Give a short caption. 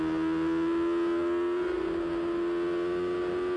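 MV Agusta racing motorcycle engine held at high revs: one steady note whose pitch shifts slightly a few times.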